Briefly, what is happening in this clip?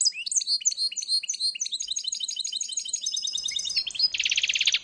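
Canary × goldfinch mule singing: long phrases of fast trills and rapidly repeated high notes, broken by a few short pauses.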